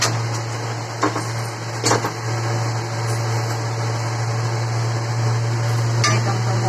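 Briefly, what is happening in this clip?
Steel ladle clinking against a tawa (flat griddle) as a paratha is pressed down on it to cook.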